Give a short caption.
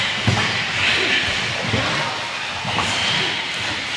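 Dozens of karate students practising kata at once in a gym hall: repeated thuds of feet stamping on the wooden floor, and a din of voices with a couple of sharp shouts, echoing in the large room.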